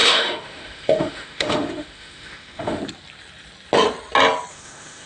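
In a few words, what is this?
wok stirring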